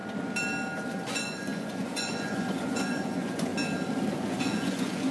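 Ex-Santa Fe CF7 diesel locomotives, with EMD 567 engines, rumbling steadily as they pass close by. A grade-crossing bell rings roughly once a second throughout.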